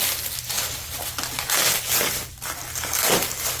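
Thin plastic bag crinkling as it is pulled off a wrapped device, in irregular bursts, the loudest a little under two seconds in and again past three seconds.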